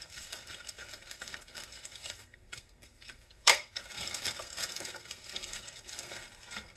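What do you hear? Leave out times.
Plastic packaging crinkling and rustling as it is handled.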